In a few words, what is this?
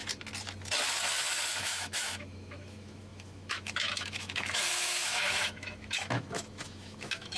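cordless ratchet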